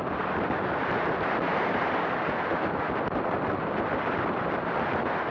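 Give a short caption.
Rush of wind over the microphone of a motorcycle riding along a road, with the engine running underneath.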